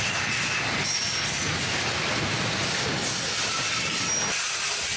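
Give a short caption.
Freight train of covered hoppers and boxcars rolling past on the rails.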